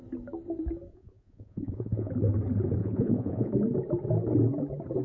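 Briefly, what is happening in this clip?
Scuba diver breathing through a regulator.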